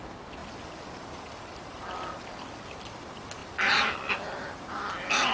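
Egrets giving harsh squawking calls: a faint one about two seconds in, then a loud cluster of squawks about three and a half seconds in and another near the end.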